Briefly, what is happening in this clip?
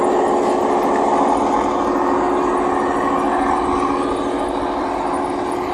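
A large engine running steadily.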